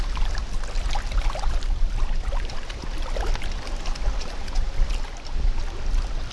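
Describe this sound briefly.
Small waves lapping and splashing irregularly against shoreline rocks, over a steady low wind rumble on the microphone.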